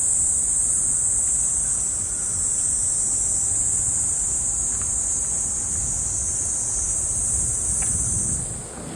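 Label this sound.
cicadas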